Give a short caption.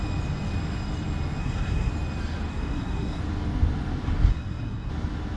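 Alstom Citadis 302 low-floor tram running with its electric traction whine, several steady tones and one falling in pitch as the tram slows, over a low rumble of wheels and road traffic.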